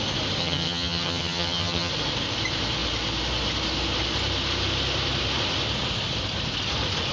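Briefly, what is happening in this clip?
An MSRTC bus's diesel engine running steadily under way, heard from inside the driver's cabin, mixed with road and cabin noise.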